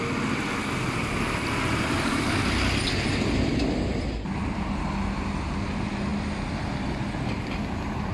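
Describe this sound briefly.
Heavy diesel trucks and road traffic driving past.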